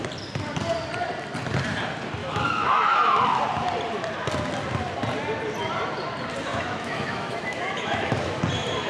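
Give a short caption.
Many voices talking and calling out at once in a large, echoing gym, with the thuds of a basketball bouncing now and then.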